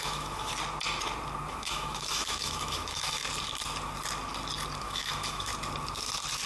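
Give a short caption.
Close-miked biting and chewing of deep-fried crispy pork knuckle, its crackling skin crunching in irregular sharp crackles throughout, over a steady faint hum.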